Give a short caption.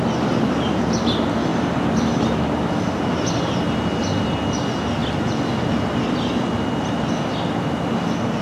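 SD40-2 diesel-electric locomotive's EMD 16-cylinder two-stroke 645 engine idling steadily.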